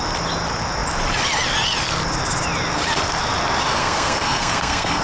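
RC rock crawler working its way over rock: a faint electric-motor hum, with a few short scrapes and clicks of tyres and chassis on stone. A steady high drone of insects sits under it.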